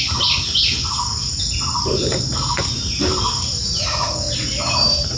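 Crickets chirring steadily in the background, with short scratches of a pen writing on paper.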